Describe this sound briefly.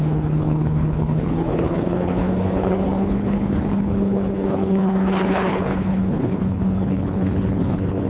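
Motor and propeller of a radio-controlled Sopwith Camel model biplane running steadily in flight, heard from on board with wind rushing over the microphone.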